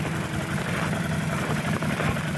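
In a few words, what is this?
ATV engine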